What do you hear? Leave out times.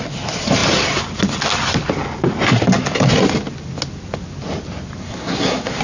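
Sticky tape being pulled off the roll and torn, with cereal-box cardboard rustling and tapping as the pieces are handled and taped together.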